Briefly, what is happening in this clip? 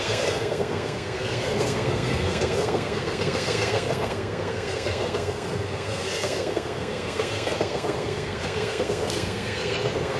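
CSX intermodal freight train's container well cars rolling past at a grade crossing: a steady rumble of steel wheels on rail.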